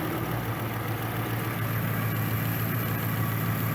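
Triumph Stag's 3.0-litre V8 idling steadily, fully warmed up, while the distributor is turned to set the ignition timing.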